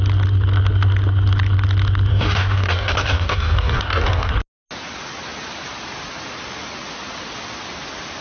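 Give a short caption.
Thunder rumbling low with crackling just after a lightning strike over a lake.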